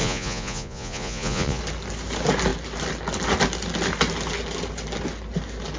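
Packaging crinkling and rustling as it is handled and opened, with many sharp crackles, starting abruptly just after the start.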